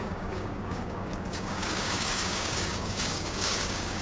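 Aluminum foil being pulled off the roll in its box, rustling and crinkling. The crackle grows louder about one and a half seconds in.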